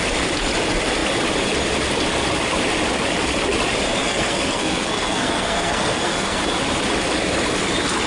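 Small, shallow stream flowing over rocks and stones: a steady rush of water.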